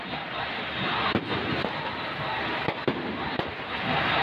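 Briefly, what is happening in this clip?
Fireworks going off.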